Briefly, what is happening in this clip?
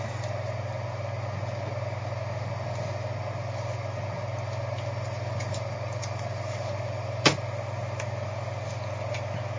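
Steady low electrical hum of a small room, with the quiet handling of trading cards and rigid plastic card holders on a table.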